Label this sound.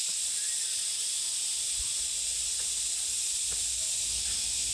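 ambient noise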